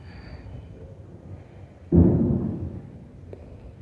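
A single dull thump about two seconds in, dying away over most of a second, as a knife is pressed down through a soft block of cornflour halwa onto a plate; a faint tick follows about a second later.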